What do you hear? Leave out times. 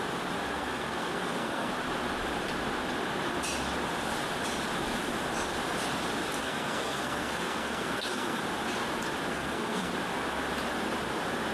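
Steady whir of a room fan, with a few light clicks of fingers and rings on a glass plate while rice is eaten by hand.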